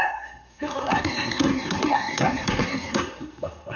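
Present Pets Dalmatian toy puppy yipping and barking from inside its cardboard box as the box is poked open, with a few sharp taps of the stick on the box at the start.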